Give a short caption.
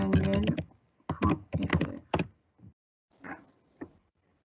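Typing on a computer keyboard: a quick run of keystrokes.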